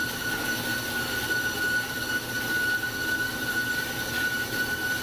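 1997 Marvel MV460 vertical band saw blade cutting through a rectangular steel tube: a steady high-pitched whine over the machine's running noise. The whine stops near the end.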